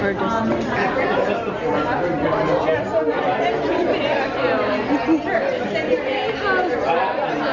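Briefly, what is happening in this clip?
Many voices talking over each other: lively chatter from a group of people in a room.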